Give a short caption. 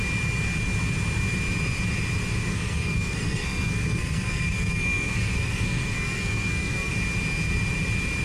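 Steady drone of a parked business jet with its power and systems running, heard in the Gulfstream 450 cockpit: a low rumble under a constant high whine.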